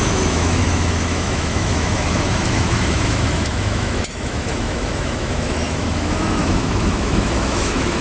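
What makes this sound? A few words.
traffic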